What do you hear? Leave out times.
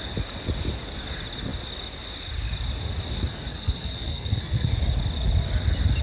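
Insects trilling in one steady, high, even tone.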